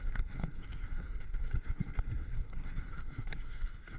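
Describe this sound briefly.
Mountain bike riding fast down a dirt singletrack, heard from a camera on the rider. Wind buffets the microphone with a heavy low rumble, over tyre noise on dirt and frequent clicks and rattles from the bike, along with a steady high hum.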